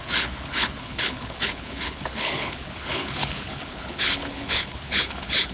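Felt-tip marker colouring on paper: faint, repeated strokes, about two or three a second, a little louder in the second half.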